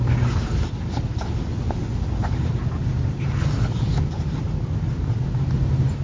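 Pages of a glossy photo book being handled and turned by hand: faint paper swishes and slides, a couple of them longer, with small ticks of the paper, over a low steady hum.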